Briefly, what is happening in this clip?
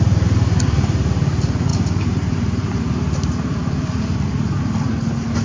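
Steady low rumble like a running motor, with a faint steady hum and scattered faint clicks.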